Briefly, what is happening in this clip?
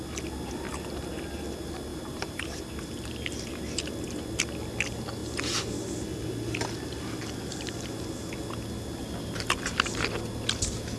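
A man chewing a mouthful of rice eaten by hand, with biting and mouth sounds and many small, scattered clicks over a steady low background.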